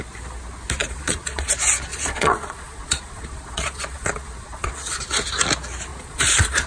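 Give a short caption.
Paper rustling as a stiff printed card booklet is handled and its pages turned, in short scratchy swishes and soft clicks, faint overall.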